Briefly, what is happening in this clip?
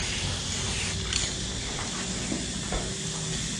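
Aerosol spray paint can hissing as silver chrome paint is sprayed onto a wall in long strokes, pausing briefly between strokes.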